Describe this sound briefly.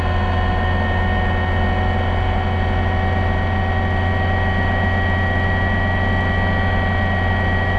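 Helicopter in flight heard from inside the cockpit: a steady low rotor drone with a steady high whine running above it.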